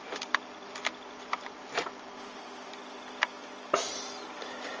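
Light scattered clicks and taps of hands handling an LCD monitor, over a faint steady hum. A rustling, rubbing noise begins about four seconds in.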